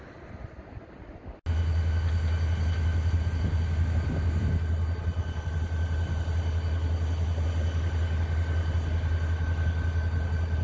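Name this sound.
diesel locomotive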